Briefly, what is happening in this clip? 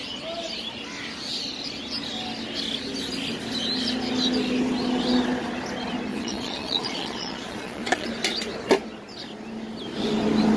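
Small birds chirping over a steady low hum.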